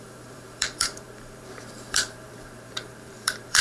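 Sharp, separate clicks of metal and polymer pistol parts as a Sig Sauer P320's takedown pin is worked back into the subcompact grip module, about half a dozen over four seconds, the loudest pair near the end.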